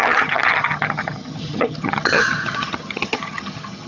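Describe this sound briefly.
Gin and tonic fizzing over ice in a glass.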